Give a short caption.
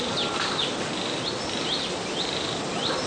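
Natural outdoor ambience.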